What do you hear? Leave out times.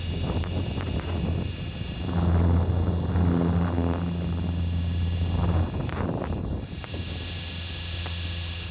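Small toy helicopter's electric motors and coaxial rotors spinning.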